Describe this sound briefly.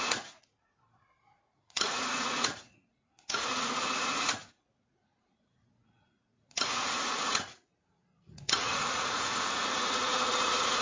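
A 12 V electric winch running in bursts at the press of its remote's buttons, its motor and gears driving the cable drum. Each run starts and stops sharply.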